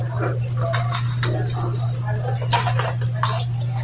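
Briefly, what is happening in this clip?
A person quietly chewing sweet potato fries, with faint scattered clicks and rustles of fingers picking fries from a plastic container, over a steady low hum.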